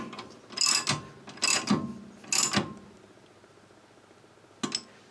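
Socket ratchet clicking in four short bursts while it snugs down the bolts of a brake dust shield, then two light clicks near the end.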